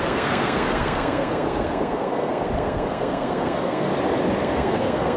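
Gulf surf washing in around the shallows and breaking on the beach: a steady rushing hiss of waves that does not let up.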